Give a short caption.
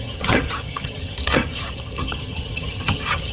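Kitchen knife slicing through the tender inner core of a banana flower, the blade knocking against the cutting board in about ten crisp, short cuts at uneven intervals.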